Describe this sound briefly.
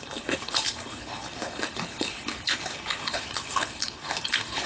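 People eating close to the microphone: chewing and biting, heard as irregular clicks and mouth noises.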